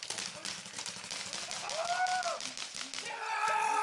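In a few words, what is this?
paintball marker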